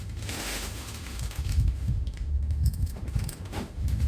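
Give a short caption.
Glass bangles clinking and jingling against each other as they are handled, in many scattered light clicks over a low rumble of handling.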